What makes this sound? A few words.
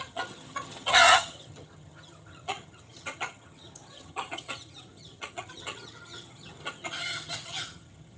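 chicken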